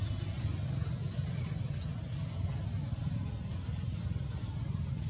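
Steady low rumble of outdoor background noise, even in level throughout, with no monkey calls.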